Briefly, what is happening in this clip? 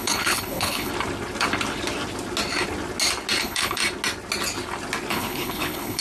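Metal fork clinking and scraping against a small ceramic bowl while whisking a thick sauce, in runs of quick taps.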